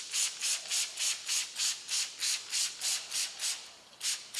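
Hand trigger spray bottle spraying Cooper's paint stripper onto a car panel: a quick run of short hissing squirts, about four a second, a brief pause, then two more squirts near the end.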